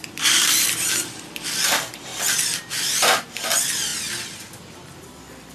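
Veva Toys 1:24 remote-control toy car's small electric motor and gears whirring in several short bursts as it is driven from the transmitter, some bursts winding down in pitch as the throttle is let off.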